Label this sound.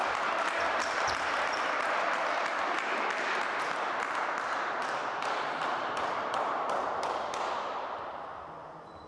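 table tennis ball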